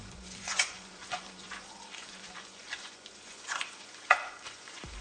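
A metal spoon stirring a thick, wet batter of grated zucchini, egg and flour in a stainless steel bowl: irregular scraping strokes, with sharp clinks of the spoon against the bowl, the loudest two close together near the end.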